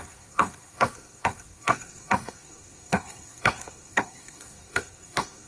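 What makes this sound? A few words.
wood knocking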